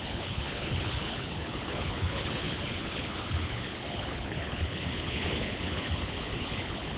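Sea surf breaking and washing over rocks, a steady rushing wash, with short low thumps of wind buffeting the microphone.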